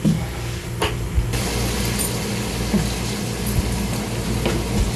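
Chicken cooking in a pan on a gas burner: a faint, steady sizzle over a low hum, with a few light clicks.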